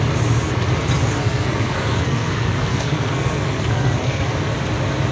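Steady low drone of a heavy truck driving at highway speed, heard inside its cab: engine and road noise with no change in pace.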